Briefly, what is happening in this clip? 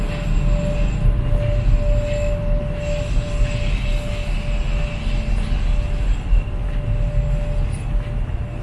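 Loud steady rumble of a large ferry's machinery and ventilation on the open deck, with a constant mid-pitched whine running through it and wind buffeting the microphone.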